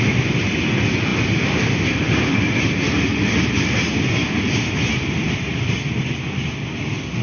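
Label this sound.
freight train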